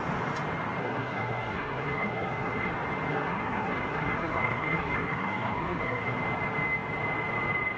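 Jet engines of a British Airways Airbus A320-family airliner at takeoff power as it climbs out overhead: a steady rushing noise with a thin, steady high whine.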